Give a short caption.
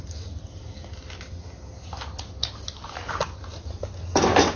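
Scattered clicks and knocks of hard plastic and metal parts being handled: a rotary hammer's interchangeable chuck head and drill bits being fitted and set down, over a steady low hum.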